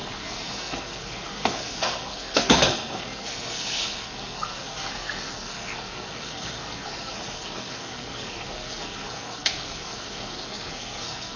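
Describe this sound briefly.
Steady rushing background noise of a working kitchen, broken by a few sharp clatters of kitchen utensils on hard surfaces.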